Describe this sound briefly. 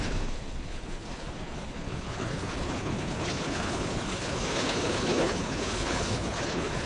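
Sea surf surging and washing through a narrow rock channel, swelling louder with a few surges, over wind rumbling on the microphone.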